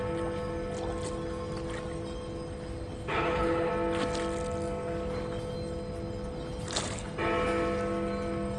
This rare occurrence happened on the first day of the 2012 London Olympics at 12 minutes past eight in the morning, exactly 12 hours before a Red Arrows fly by at the Olympic Park at 20:12 hours. (The official ceremony started at 21:00).
London, UK